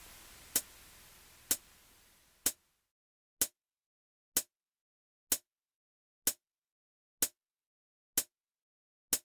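Clock ticking steadily about once a second, ten even ticks. A faint background hiss fades away about three seconds in, leaving the ticks alone.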